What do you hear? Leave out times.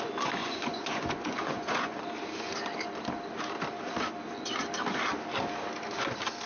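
Irregular knocks, clicks and rattles of a car heater box and its fittings being handled and worked into place under the dashboard of a Mercedes W123.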